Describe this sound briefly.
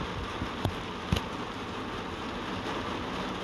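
Steady rain falling on a vehicle's windshield and body.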